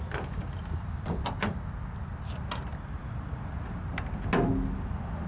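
A few light clicks and knocks, then one loud slam about three-quarters of the way in, a truck door shutting, with a short ring after it, over a steady low rumble.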